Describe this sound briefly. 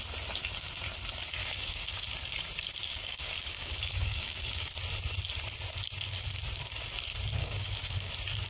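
Country chicken masala sizzling as it fries in an iron kadai: a steady hiss dotted with small crackles and pops.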